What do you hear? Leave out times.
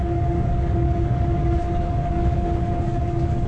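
A locomotive running light at steady speed, heard from inside its cab.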